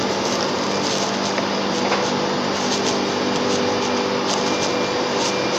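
Industrial plant machinery running: a steady rushing drone with a low hum and a few steady tones over it.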